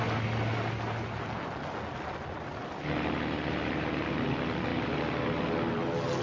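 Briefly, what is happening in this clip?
Engine noise dubbed over wartime newsreel footage of military vehicles: a steady engine drone and rumble.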